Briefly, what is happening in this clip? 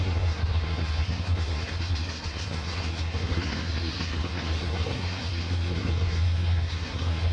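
Double-stack intermodal container train passing, its well cars' steel wheels rumbling steadily on the rails with a clickety-clack over the rail joints.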